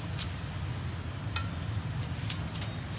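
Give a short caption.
Cleaver cutting through Vietnamese roast pork (heo quay) with crisp crackling skin on a wooden chopping block.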